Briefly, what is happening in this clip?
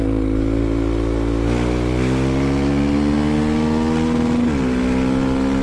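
Honda XR250 Tornado's single-cylinder four-stroke engine through a Belparts Classic exhaust, deep in tone, revving up in pitch through the gears and dropping back several times under riding. Scattered sharp pops come from the exhaust as the throttle eases off.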